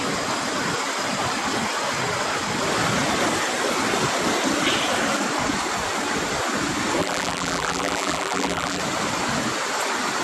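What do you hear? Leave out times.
Steady rushing noise like running water, unchanging throughout.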